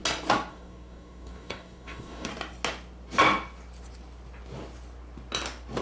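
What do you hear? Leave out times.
Wooden boards and thin wooden spacer strips knocking and clattering on a worktable as they are slid and set into place: about a dozen scattered knocks.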